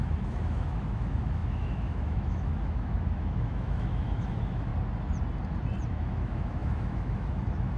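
Steady outdoor rumble of city traffic and river noise, with a few short, high bird chirps scattered through.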